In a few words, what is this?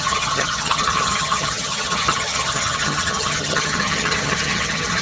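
water tap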